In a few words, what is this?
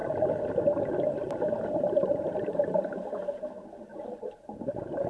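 scuba bubbles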